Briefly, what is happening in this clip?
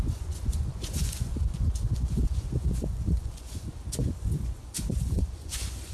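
Footsteps climbing a steep slope, crunching on dry fallen leaves and loose rocks in irregular steps and scrapes, over a low rumble on the microphone.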